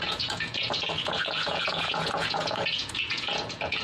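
Metal spoon stirring raw beaten egg and shredded cabbage in a ceramic bowl: wet sloshing with many quick clinks and scrapes of the spoon against the bowl.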